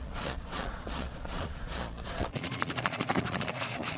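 A rag rubbing over a dirty car floor in repeated wiping strokes, about three a second. In the last two seconds the strokes come quicker over a faint steady hum.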